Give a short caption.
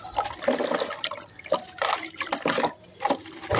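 Lumps of gritty sand-cement crumbled by hand, the grit trickling and falling into a basin of water in uneven bursts.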